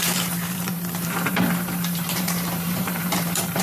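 Handling noises while preparing instant noodles: light rustling and scattered clicks, with a sharper knock about one and a half seconds in and another near the end, over a steady low hum.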